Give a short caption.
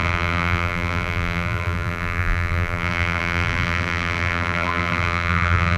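Airflow of paraglider flight buffeting an action camera's microphone.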